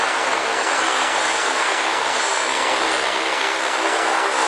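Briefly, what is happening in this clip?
Lockheed C-130 Hercules's four Allison T56 turboprop engines running as the aircraft rolls and taxis past.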